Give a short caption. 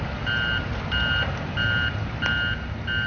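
Construction-vehicle reversing alarms beeping.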